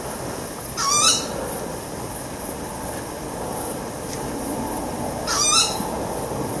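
An owl calling twice, about four and a half seconds apart: each call is short, sharp and high, rising quickly in pitch. A steady low background noise runs underneath.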